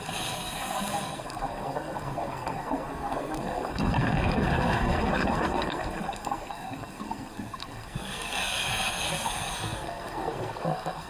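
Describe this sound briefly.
Scuba diver breathing through a regulator underwater: a hiss on each inhalation.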